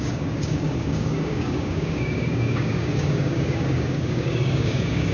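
A steady low mechanical hum runs throughout, with a few light clicks near the start and about three seconds in.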